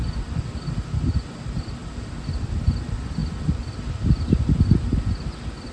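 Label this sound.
insect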